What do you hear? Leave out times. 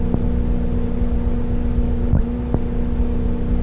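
Steady electrical hum with sharp clicks at irregular intervals, about seven in all.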